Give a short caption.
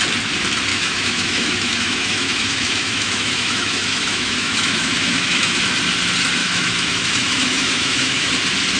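N-scale model trains running on the track.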